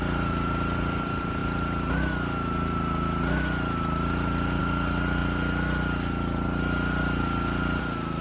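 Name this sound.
pressure washer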